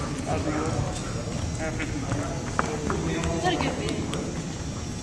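Low murmur of several distant voices in a gym, with scattered light taps and footsteps on the wooden floor.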